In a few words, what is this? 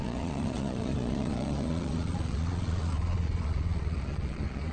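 background noise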